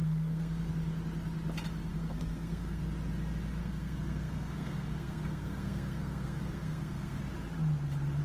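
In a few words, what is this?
car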